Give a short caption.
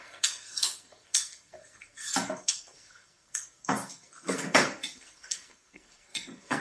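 Chopsticks and spoons clinking and scraping against glass bowls at a table during a meal, in scattered, irregular knocks.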